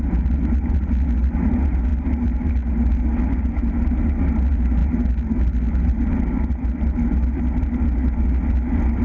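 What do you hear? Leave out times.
Loud, steady wind noise buffeting the microphone of a camera on a racing bicycle at speed, mostly a deep low rush with no clear breaks.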